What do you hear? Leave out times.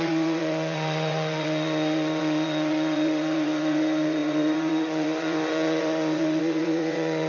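Einhell TE-OS 2520 E electric orbital sheet sander running on speed setting 3 with 60-grit paper, sanding a painted wooden panel; really loud, a steady motor hum with a buzzing edge.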